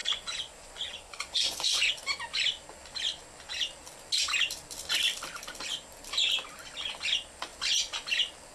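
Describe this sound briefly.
Pet budgerigars (parakeets) chirping and chattering nonstop in quick short chirps, with a few louder, sharper calls scattered through.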